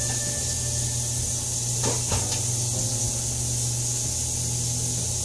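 Steady low hum of a running microwave oven, with two light knocks a little over one and a half seconds in.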